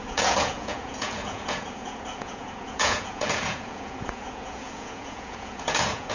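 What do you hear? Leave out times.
A few separate knocks and clatters of a hollow plastic toy bumping against a stone floor.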